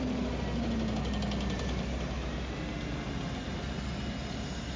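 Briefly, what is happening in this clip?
Main battle tanks driving past one after another on a paved street, their engines running loud and steady.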